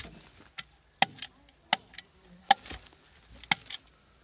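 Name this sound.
knocks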